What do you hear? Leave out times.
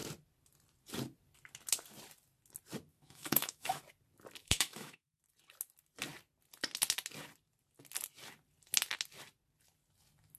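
Hands squeezing, poking and folding a sheet of glossy slime.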